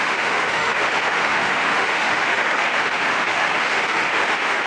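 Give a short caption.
Audience applause: many people clapping steadily, a dense even patter of hands.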